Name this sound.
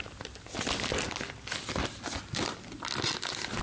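plastic bag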